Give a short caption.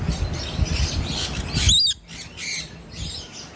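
Lorikeets calling: repeated short, shrill screeches and chirps, some sweeping up in pitch, with the loudest screeches at irregular intervals throughout.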